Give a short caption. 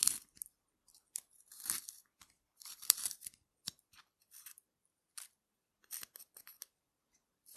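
Wooden pencil being turned in a small metal handheld pencil sharpener.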